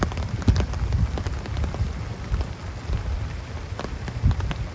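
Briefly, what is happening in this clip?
Steady rain falling on a pond and wet grass, with many sharp drop taps close by.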